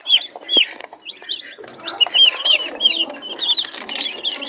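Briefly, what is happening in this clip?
A flock of baby chicks peeping, with many short high peeps overlapping.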